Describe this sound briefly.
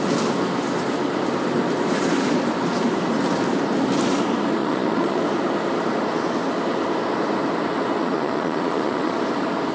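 Cabin noise inside a moving city bus: engine and road noise running steadily, the engine's pitch shifting as the bus speeds up and slows.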